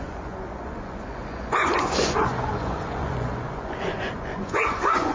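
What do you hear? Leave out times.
Chihuahua barking in short sharp yaps.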